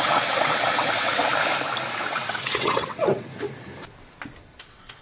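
Tap water running into a stainless steel pot while rice is rinsed in it by hand. The water sound eases off about two seconds in. Near the end comes a run of sharp clicks, about three a second.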